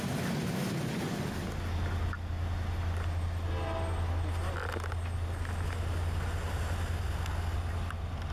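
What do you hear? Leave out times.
A freight train rolls past on steel wheels. After a cut, an approaching diesel freight locomotive runs under load with a deep steady drone and sounds its air horn.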